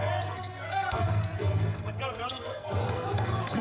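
A basketball bouncing on a hardwood court during play, with voices on the court.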